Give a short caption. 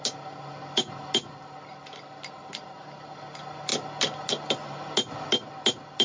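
Hand hammer striking hot steel held in tongs on an anvil, each blow ringing with a metallic clang.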